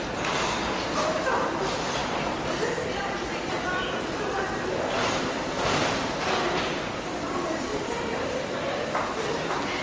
Paris, Metro Grands Boulevards, towards quotidianity
Three ears in the entrance of the subway station. Things you certainly don hear when you take the metro here everyday.